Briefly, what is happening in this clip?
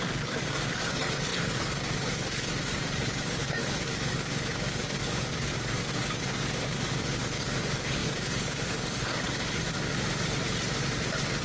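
Water spraying steadily through a high banker's spray bar onto pay dirt in the hopper, over the steady hum of a small pump engine.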